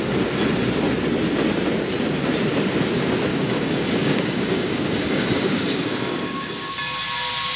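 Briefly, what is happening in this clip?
Steam passenger train rolling past a grade crossing, wheels clattering over the rails.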